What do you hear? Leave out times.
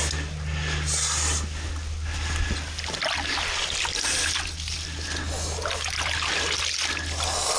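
Hands sloshing and splashing in shallow pond water while a body-grip trap is bedded and leaves and sticks are moved around it, in short irregular bursts.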